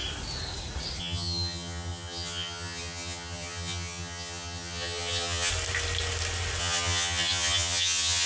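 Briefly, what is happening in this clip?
Shrimp batter fritters deep-frying in hot oil, sizzling, with scattered clinks of utensils against the pot and bowl.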